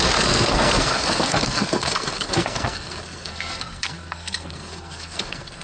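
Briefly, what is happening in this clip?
A car crashing off the road into dense bushes and trees.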